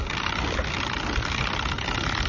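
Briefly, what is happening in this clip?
A cardboard card taped to a bicycle, flapping against the spokes of the turning wheel, making a fast buzzing run of clicks that imitates a motorcycle engine. It gets a little louder and softer with the riding speed.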